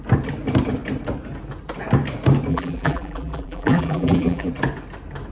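A hand-lever ring stretcher being worked: a string of irregular sharp clicks and knocks as the lever is pulled down and a copper coin ring is forced further down the tapered mandrel and turned between strokes.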